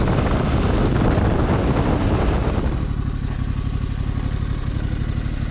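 Yamaha Tracer 7's 689 cc parallel-twin engine running under way with wind rush, settling to a steady idle about two and a half seconds in. The sound cuts off at the very end.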